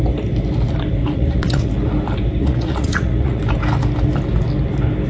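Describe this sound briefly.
Close-miked chewing of baked spaghetti squash with meat and cheese: soft, wet mouth sounds with scattered small clicks and crunches.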